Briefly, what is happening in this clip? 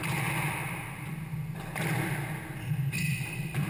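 Squash rally.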